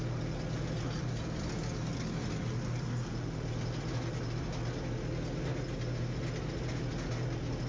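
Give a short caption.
New Holland T4.75 tractor's four-cylinder diesel engine running steadily under load, heard from inside the cab, as it tows a hay loader wagon along the windrows.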